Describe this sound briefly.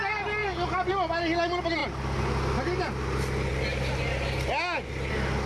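Off-road buggy's engine running at low, steady revs as it crawls through deep mud, with voices shouting over it several times.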